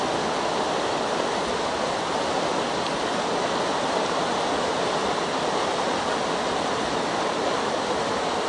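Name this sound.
stream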